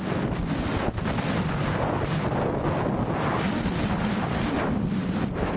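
Heavy wind buffeting on the microphone while a Jeep Wrangler JK diesel drives fast over desert sand tracks, its engine and tyre noise running underneath.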